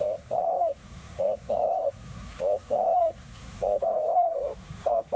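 Spotted dove cooing, repeating its phrase about four times: each a short coo followed by a longer coo that falls off at the end.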